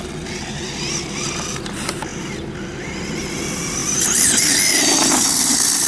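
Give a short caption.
Electric RC buggy's motor whining, rising and falling in pitch as the throttle is worked, in three loud runs.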